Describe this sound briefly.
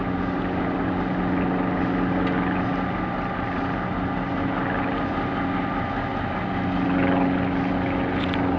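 EMD 645 V8 diesel engine of a DBR class locomotive idling steadily, a continuous low engine drone.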